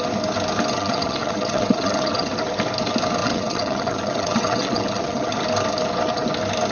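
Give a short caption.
Bakery stand mixer running steadily, its beater churning butter cream icing in a steel bowl. The motor and gears give a constant whine, with a few brief clicks.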